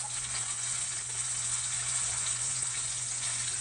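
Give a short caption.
Two split fish frying in hot oil in a metal pan.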